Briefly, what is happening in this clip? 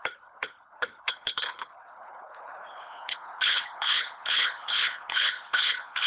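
Hand hammer striking a red-hot half-inch square steel bar on an anvil, shaping the bar round. The blows come in runs: a sparse few, a short pause, a fast run of about a dozen loud ringing strikes.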